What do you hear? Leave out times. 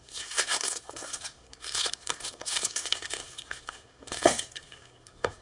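Foil wrapper of a Kinder Surprise chocolate egg crinkling and tearing as it is peeled off. Later come a few sharp snaps as the chocolate shell is broken and the plastic toy capsule inside is handled and opened.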